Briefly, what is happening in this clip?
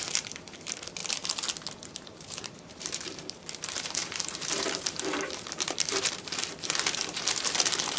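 Crinkly plastic snack bags of cheese puffs being handled, opened and emptied onto a plate, in bursts of rustling and crinkling.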